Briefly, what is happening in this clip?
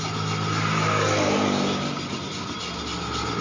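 Sandpaper rubbed by hand across the steel heating plate of a tyre-patching press, a dry scraping that smooths the rough, dirty plate.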